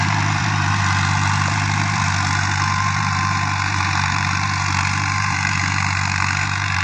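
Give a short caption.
Al-Ghazi tractor's diesel engine running steadily under load as it drags a tine cultivator through dry soil, fading gradually as the tractor pulls away.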